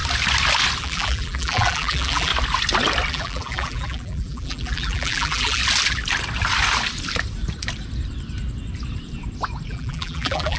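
Shallow water splashing and trickling in irregular bursts, with a steady low rumble underneath.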